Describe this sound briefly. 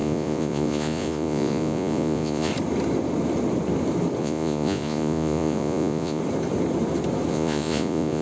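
Fishing boat's engine running steadily, with scattered light clicks and knocks.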